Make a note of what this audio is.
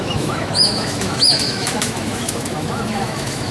Soundscapes > Urban
Corfu - Corfu Town, Church Tolling Bells, People, Birds, Calm
Field-recording made in Corfu on an iPhone SE in the summer of 2025.
tolling, tollingbells, church, corfutown, corfu, bells